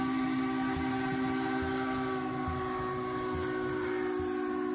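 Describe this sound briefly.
Steam locomotive 1309, a C&O 2-6-6-2 Mallet, working hard up a grade with loud chuffing exhaust and hissing steam.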